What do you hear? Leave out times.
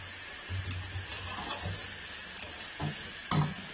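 Potato pieces sizzling in hot oil in a metal karahi.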